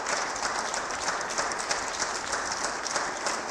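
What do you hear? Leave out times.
Audience applauding.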